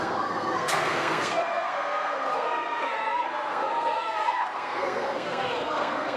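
A crowd of children shouting and cheering together, many voices overlapping, with a short burst of noise about a second in.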